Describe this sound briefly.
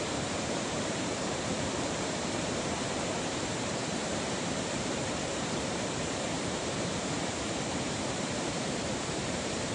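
Broad waterfall cascading over many tiers of rock, a steady, unbroken rush of falling water.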